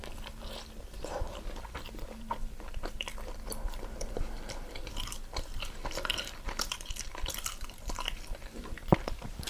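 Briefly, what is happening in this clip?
Close-miked biting and chewing of mini pizza.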